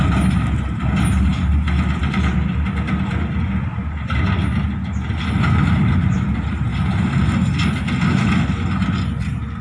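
Diesel engine of a coal dump truck running under power as the truck drives away over a rough dirt haul road, fading near the end.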